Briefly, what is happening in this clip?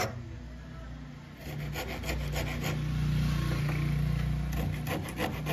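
A fine-toothed hand saw cutting a small piece of wood in quick back-and-forth strokes, in several runs with short pauses.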